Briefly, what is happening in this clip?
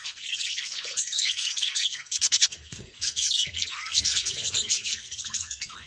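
A flock of budgerigars chattering together: a dense, continuous twitter of many overlapping chirps.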